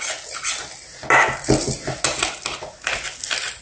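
Small hard plastic clicks and rattles as resin diamond-painting drills are tipped from a plastic tray into a spiked plastic diamond separator and nudged along with metal tweezers; scattered ticks, the loudest about a second in and a quick cluster near the end.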